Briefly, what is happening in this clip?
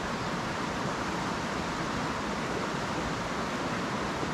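Steady rushing of river water flowing over rocks, an even hiss with no breaks.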